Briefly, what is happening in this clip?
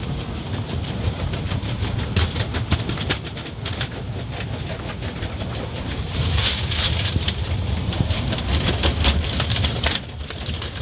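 Spinning cloth brushes of an automatic car wash slapping and scrubbing over the car's glass and body, heard from inside the car: a dense, rapid patter of strikes over a steady rushing noise.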